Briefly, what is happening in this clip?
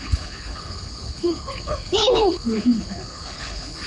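Steady high chirring of crickets, with a few light knocks and clicks of handling.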